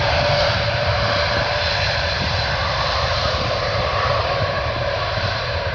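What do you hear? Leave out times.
Airliner's jet engines running at high power as the aircraft moves along the runway.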